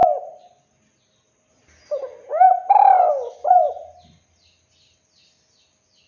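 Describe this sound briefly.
Spotted dove cooing.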